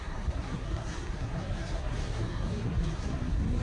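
Wind buffeting the microphone over the low rumble of road traffic passing, growing louder near the end.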